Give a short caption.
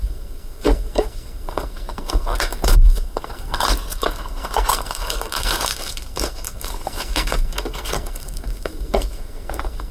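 Clear plastic wrapper on a trading-card pack crinkling and tearing as it is peeled open by hand, with rustling and small clicks throughout.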